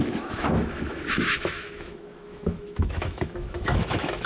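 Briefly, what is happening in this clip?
Handling noise of tools and gear being moved and set down on a tile floor by an open under-sink cabinet: a quick run of knocks and clunks with rustling between them.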